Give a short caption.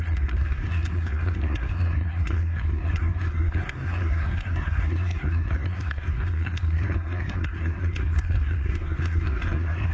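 Steady, loud, low rumble of wind and road vibration picked up by a seat-post-mounted GoPro Hero 2 on a moving road bicycle.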